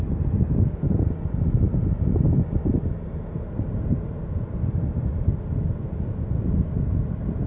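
Wind buffeting the microphone: a gusty, rough low rumble with no clear tone in it.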